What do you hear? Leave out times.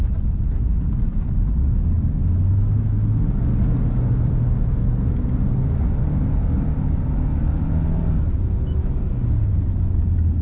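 Subaru Forester SJG's turbocharged flat-four engine running hard.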